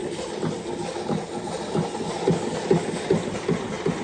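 Small horizontal steam engine running steadily, its exhaust chuffing up the stack in an even beat of about three a second.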